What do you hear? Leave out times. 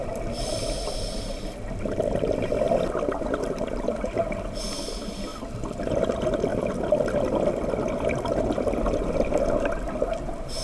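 Scuba diver breathing through a regulator underwater.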